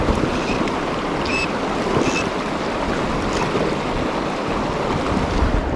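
Shallow, fast river riffle rushing over rocks: a steady, even wash of moving water.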